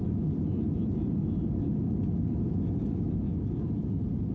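Steady low rumble of a passenger airplane's engines and airflow, heard from inside the cabin after takeoff.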